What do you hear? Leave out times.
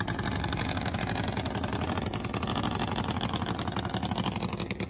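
Nitromethane-burning Harley-Davidson V-twin drag bike engine idling loudly and steadily, with rapid, dense firing pulses.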